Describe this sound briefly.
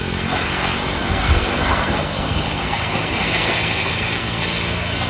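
Calm sea washing against the shore.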